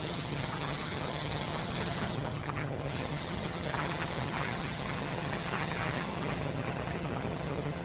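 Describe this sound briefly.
1974 Ford F600 grain truck's 361 V8, fed by a Holley 850 carburettor, running steadily while the truck drives down the road, with road and wind noise on a camera mounted outside above the cab.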